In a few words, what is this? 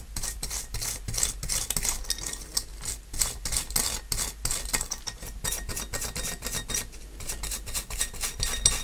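brush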